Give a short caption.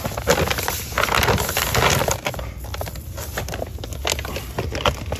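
Polymeric jointing sand pouring out of a sack onto concrete pavers.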